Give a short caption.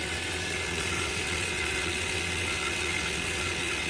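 Refrigeration vacuum pump running steadily, a constant drone as it evacuates the heat pump's refrigerant circuit after a compressor and filter-drier change.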